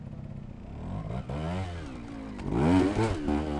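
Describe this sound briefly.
Trials motorcycle engine running at a low idle.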